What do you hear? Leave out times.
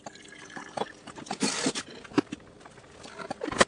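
Sped-up V60 pour-over brewing.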